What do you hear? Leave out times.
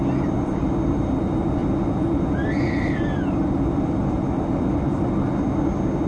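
Steady cabin roar of a Boeing 737-900ER in cruise, its CFM56 jet engines and the airflow heard from inside the cabin.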